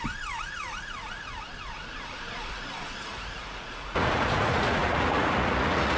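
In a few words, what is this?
siren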